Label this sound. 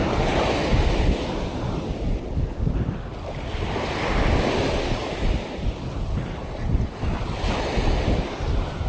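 surf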